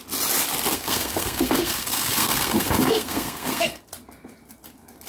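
Plastic bag and gift wrapping crinkling and rustling as a present is pulled out of a large plastic bag, stopping abruptly about four seconds in.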